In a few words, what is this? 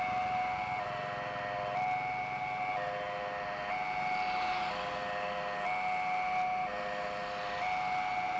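level-crossing siren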